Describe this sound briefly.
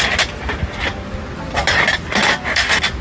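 Light clinks and clatters of hard objects being handled, in several short groups.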